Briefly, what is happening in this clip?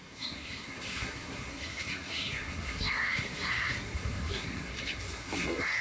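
Crows cawing, a string of short harsh calls.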